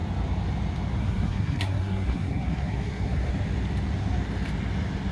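Steady low drone of an engine running nearby, with one short sharp click about one and a half seconds in.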